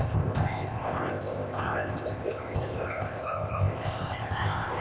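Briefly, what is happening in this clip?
Basketball game sounds in a gym: a ball bouncing on the hardwood court in repeated sharp knocks, with voices of players and spectators calling out.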